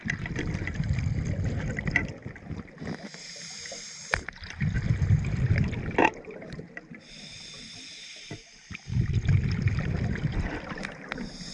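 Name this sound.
diver breathing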